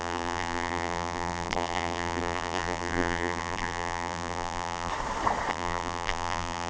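Waves splashing and washing against the rocks of a breakwater, a steady wash with a few short sharp clicks scattered through it.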